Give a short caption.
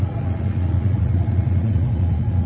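Steady low rumble of a large exhibition hall's background noise.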